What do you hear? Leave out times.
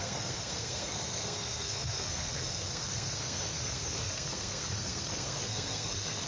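Steady, high insect chorus.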